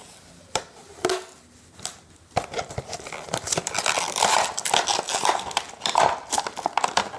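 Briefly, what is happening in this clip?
Clear plastic blister packaging of a toy booster pack being pried and peeled off its cardboard backing card, crinkling and crackling in irregular bursts.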